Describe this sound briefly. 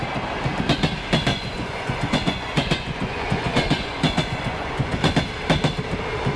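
EP1M electric locomotive approaching with a steady rumble and hum.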